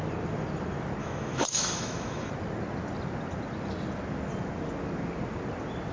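Golf driver striking a teed ball: one sharp crack about one and a half seconds in, with a short ringing tail, over steady low background noise.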